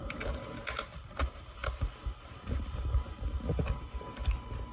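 A few light, irregular metallic clicks and taps as a BNC T-adapter carrying two dummy loads is pushed and twisted onto the noise bridge's connector.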